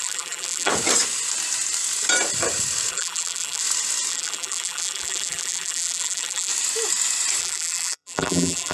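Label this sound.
frying pan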